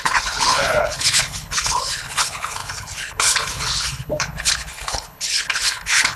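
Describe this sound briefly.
Irregular rustling and scraping as a sheet of paper is handled and rubbed close to the microphone, in quick uneven strokes.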